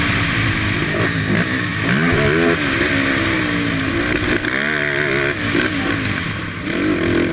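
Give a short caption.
Motocross dirt bike engine heard from on board, revving up and falling back several times as the rider accelerates, shifts and slows over the track's jumps and turns.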